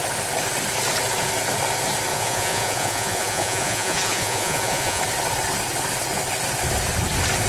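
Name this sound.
idling engine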